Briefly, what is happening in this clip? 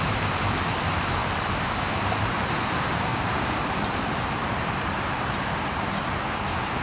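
Steady hum of distant city traffic: an even, low rumble with no distinct events.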